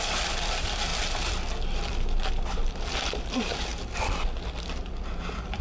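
Tissue paper rustling and crinkling as it is pulled back inside a cardboard box. It is densest for the first couple of seconds, then continues in scattered crackles.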